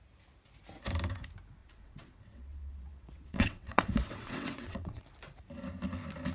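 A cat scrabbling and pawing inside a cardboard box: scratchy rustling and scraping of cardboard in several short bouts, with a couple of sharp taps about three and a half seconds in.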